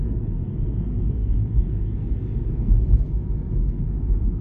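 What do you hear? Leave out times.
Steady low road and tyre rumble heard inside the cabin of a moving Tesla Model 3, an electric car with no engine sound.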